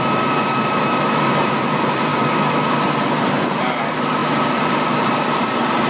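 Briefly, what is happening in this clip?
A spinning fairground ride in motion: a loud, steady rushing noise with a high, steady whine running through it.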